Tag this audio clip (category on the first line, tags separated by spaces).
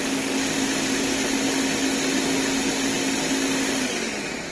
Sound effects > Objects / House appliances
blend blender low-speed Phone-recording turn-off turn-on